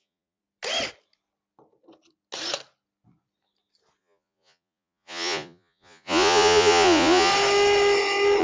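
Cordless combi drill with a masonry bit: three short trigger blips, then about three seconds of continuous drilling into a tiled block wall, the motor's pitch sagging twice as the bit bites.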